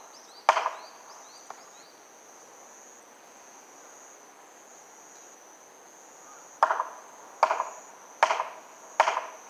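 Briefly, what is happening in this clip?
Felling wedges being hammered into the back cut of a tree.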